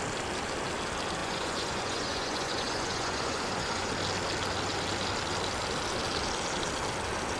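A rocky forest creek rushing steadily over stones.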